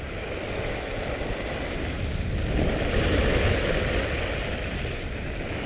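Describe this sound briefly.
Wind rushing over the microphone of a camera moving fast downhill, over a steady scraping hiss of skis carving on groomed snow.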